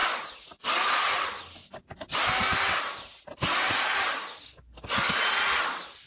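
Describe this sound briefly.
Cordless drill-driver backing screws out of a wooden speaker cabinet panel: about a dozen separate motor whines, each rising in pitch as it spins up and falling as it stops.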